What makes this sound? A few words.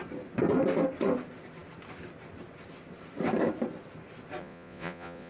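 spatula scraping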